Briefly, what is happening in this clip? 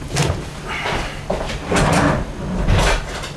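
Kitchen drawer opened and rummaged through for a knife: a few scattered knocks and clatters.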